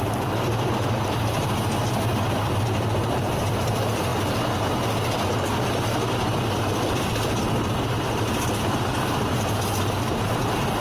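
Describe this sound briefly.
A 12¼-inch gauge steam train running, heard from its open wagons: a steady, loud rumble of the wheels and carriages on the track.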